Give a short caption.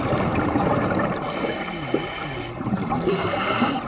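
Scuba diver breathing through a regulator underwater.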